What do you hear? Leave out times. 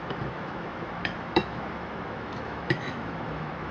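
Metal fork and spoon clinking against a plate while eating, about seven short separate clinks.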